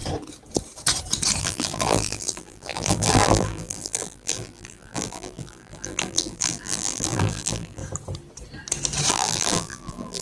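Light plastic clicks, taps and rustling from handling a laptop keyboard and its ribbon cable as the cable is plugged into its connector, with a couple of sharper clicks near the end.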